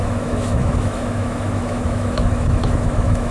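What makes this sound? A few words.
hum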